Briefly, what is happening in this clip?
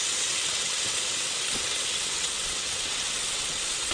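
Dakgalbi (spicy chicken) sizzling steadily on a hot grill plate.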